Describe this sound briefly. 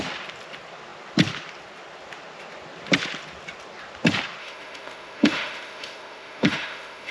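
A hand tool chopping into pond ice to cut a fishing hole.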